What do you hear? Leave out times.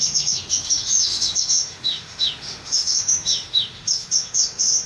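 Caged branjangan (Horsfield's bush lark), parva type, singing continuously in full voice: a fast, unbroken stream of high chirps and trills.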